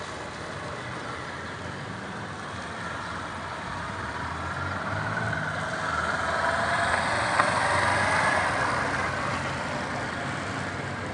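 Small street motorcycle running at low speed, getting louder as it comes near, loudest about seven to eight seconds in, then fading a little as it turns away.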